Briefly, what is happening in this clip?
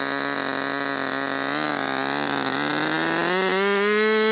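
Super Tigre G40 Ring two-stroke model glow engine, spun by an electric starter, catches at once and runs with its propeller.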